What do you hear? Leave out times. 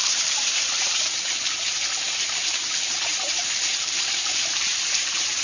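A small waterfall splashing steadily down over layered rock.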